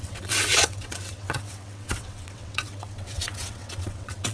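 Handling noise from a lithium cell pack being pulled out of an old 6 V sealed lead-acid battery case: a scratchy rustle just under a second in, then scattered light clicks and knocks of plastic, the sharpest at the very end. A faint steady hum runs underneath.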